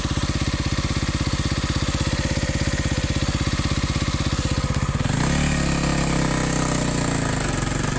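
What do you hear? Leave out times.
Dirt bike engine running under a rider.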